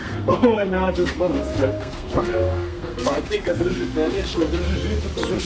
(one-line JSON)
{"title": "[IIIV+tdr] - Jazz klub Riff, Čubura", "date": "2011-11-06 21:16:00", "latitude": "44.80", "longitude": "20.47", "altitude": "144", "timezone": "Europe/Belgrade"}